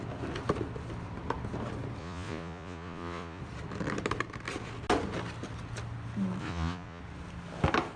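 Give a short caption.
A cardboard model-kit box being slid open and its contents handled: scraping and rustling of cardboard and plastic-bagged parts with a few sharper knocks.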